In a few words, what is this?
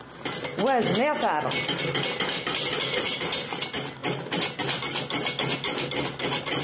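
stirring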